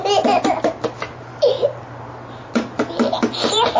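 A baby laughing in three bursts of quick, high-pitched giggles, the longest in the first second and again near the end.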